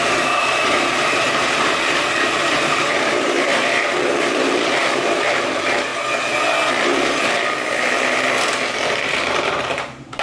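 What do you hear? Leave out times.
Electric hand mixer running steadily.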